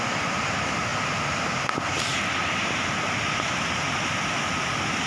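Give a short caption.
Waterfall cascading down a narrow rocky gorge: a steady rush of falling water.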